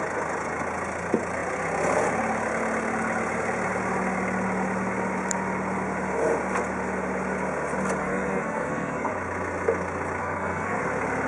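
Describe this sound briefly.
Manitou 5-tonne rough-terrain forklift's diesel engine running.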